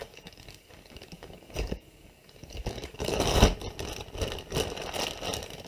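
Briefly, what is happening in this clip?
Plastic zip-top bag crinkling and rustling as it is handled, mixed with irregular scrapes and clicks of a lump of clay being pulled out onto a wooden board.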